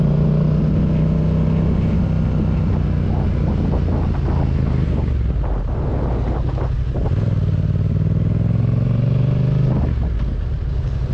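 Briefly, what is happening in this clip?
2019 Yamaha MT-07's parallel-twin engine through a Yoshimura R77 carbon-fibre exhaust, heard from the rider's seat. The engine note falls as the bike slows and runs low for a while.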